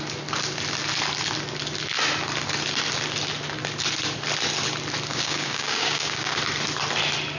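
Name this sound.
plastic bag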